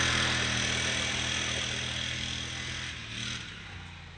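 Polaris Sportsman ATV engine running at steady revs as it drives away over gravel, growing steadily fainter as it recedes. The engine note shifts briefly about three and a half seconds in.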